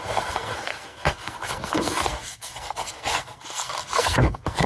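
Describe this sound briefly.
Handling noise from a small paper notebook and its cover: irregular rustling and scraping with scattered light taps as the notebook is fitted into the cover.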